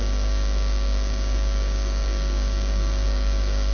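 Steady electrical mains hum on the recording: a constant low buzz with no other sound beside it.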